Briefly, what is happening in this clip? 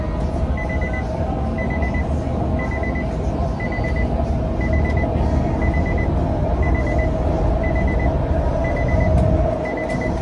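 Refuelling an SUV at a gas pump.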